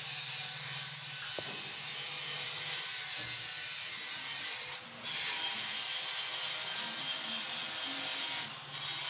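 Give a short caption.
Electric-motor-driven areca nut crusher running: a steady rasping, rushing machine noise over a faint constant hum. The level dips briefly several times.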